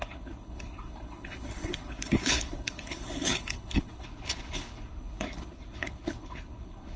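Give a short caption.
Cardboard and paper packaging being opened by hand: scattered sharp taps and snaps of cardboard, a few of them much louder than the rest, with stretches of paper rustling and tearing.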